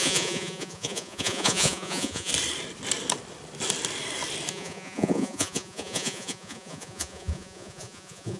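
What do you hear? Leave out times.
An N-gauge model train car handled and pushed along its plastic track by hand.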